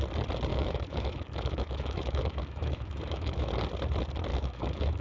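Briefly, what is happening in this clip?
Wind buffeting the microphone of a camera moving fast along a dirt forest trail: a loud, steady low rumble with constant small knocks and rattles as the camera jolts over the rough ground.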